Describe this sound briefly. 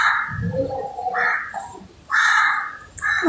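A bird calling outside.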